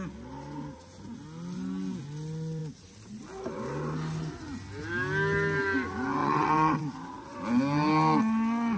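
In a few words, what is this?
cattle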